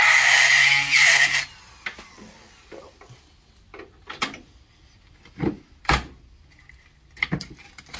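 Die grinder cutting a groove through the old wear ring in a Sea-Doo 140 mm jet pump housing, running steadily with a high whine, then shutting off about a second in. A handful of sharp metallic clicks and knocks follow as the cut ring is worked loose.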